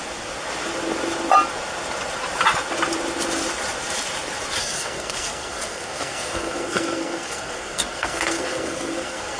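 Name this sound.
metal stove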